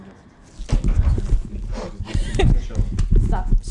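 A person's voice speaking, mixed with several sharp clicks or knocks, starting about a second in after a near-quiet opening.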